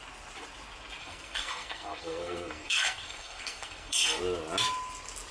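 Metal spatula scraping and knocking against a wok as fried fish pieces are pushed into a simmering tomato and salted-vegetable base, over a light sizzle. There are sharp clinks about two and a half, three and a half and four and a half seconds in.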